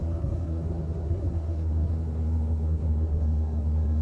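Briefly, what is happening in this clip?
Engine and road noise of a moving vehicle heard from inside, a steady low drone with a faint engine hum that drifts slowly in pitch.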